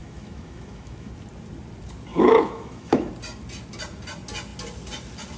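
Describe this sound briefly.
Wire whisk stirring a thick cream sauce in a large pan.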